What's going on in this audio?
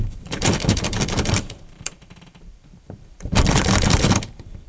door open close
slightly squeaky door being opened and closed
click, close, closing, clunk, creak, door, doors, handle, open, opening, shut, slam, soft, squeaky, wood, wooden